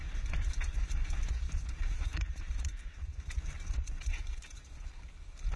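Wind buffeting the microphone of a mountain bike riding fast down a rough dirt track, with the bike rattling and knocking over bumps. A few sharp knocks, the loudest about two seconds in, and the rumble eases a little near the end.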